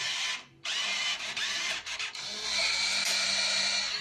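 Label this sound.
bill acceptor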